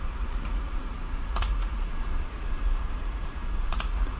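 A few sharp clicks from a computer keyboard and mouse as a value is typed in and confirmed: a faint one about half a second in, a louder one about one and a half seconds in, and another near the end. A low steady hum runs underneath.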